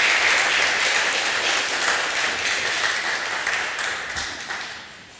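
Audience applauding: steady clapping that fades over the last second or so and then cuts off abruptly.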